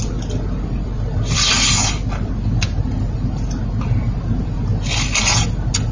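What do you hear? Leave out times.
A person eating a juicy slice of melon off the rind.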